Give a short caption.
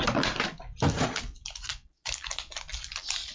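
A cardboard trading-card hobby box being torn open by hand and its card packs unwrapped: irregular tearing, rustling and crinkling of cardboard and pack wrappers, with scattered sharp clicks and taps.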